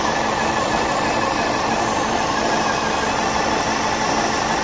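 Vauxhall/Opel Astra J 1.6 engine running warm, with a steady hiss of air being sucked in through a massive vacuum leak. The crankcase breather's diaphragm has split, so the engine runs lean.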